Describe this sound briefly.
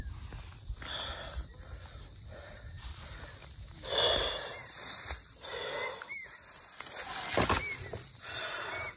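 Insects chirring steadily in a continuous high-pitched drone.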